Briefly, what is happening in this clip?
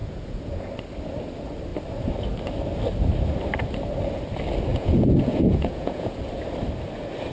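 Low, uneven rumble and rustle of a camera being carried along a grassy trail.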